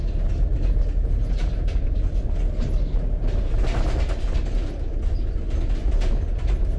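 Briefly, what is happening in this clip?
Inside the cab of a work van driving over a rough, rutted dirt road: a loud, steady low rumble of engine and tyres, with the van's body rattling and knocking over the bumps.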